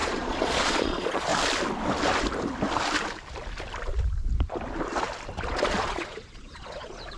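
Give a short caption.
Someone wading through shallow creek water.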